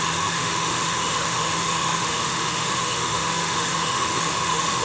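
Electric stand mixer running at a steady speed, its motor humming and whirring as the beater mixes thick cheesecake batter of cream cheese, sour cream and flour in a steel bowl.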